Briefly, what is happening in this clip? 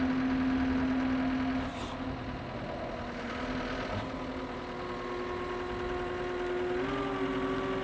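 John Deere 330G skid steer's diesel engine running while its loader arms lift and carry a pair of large dual tyres.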